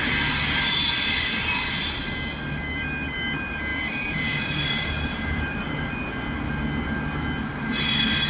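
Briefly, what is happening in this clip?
V/Line VLocity diesel multiple unit approaching and drawing into the platform.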